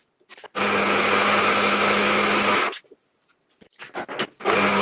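Metal lathe running in two stretches of about two seconds each, starting and stopping abruptly: a steady motor hum with a hiss over it as it turns a phosphor bronze spigot down to size. A few faint clicks fall in the quiet between the two stretches.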